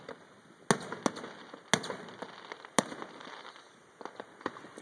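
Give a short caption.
Aerial fireworks going off.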